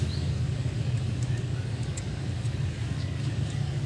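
A steady low drone of a running motor, with a few faint light clicks.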